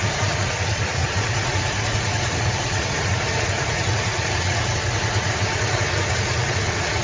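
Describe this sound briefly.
Jeep's 5.7-litre HEMI V8 idling steadily, heard close up under the open hood as an even low hum. The oil has been dosed with ProLube additive to see whether the idle runs smoother.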